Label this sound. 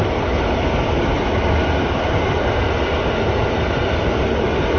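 train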